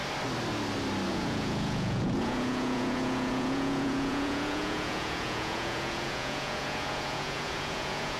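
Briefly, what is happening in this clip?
Street stock race car's engine heard from inside the cockpit, running hard on a dirt oval. Its pitch falls away and climbs back up several times as the throttle is lifted and reapplied.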